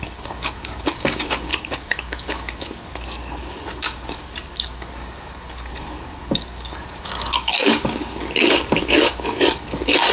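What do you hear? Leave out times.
Close-miked chewing and crunching of a pickled pepperoncini pepper dipped in sauce, with soft wet mouth clicks.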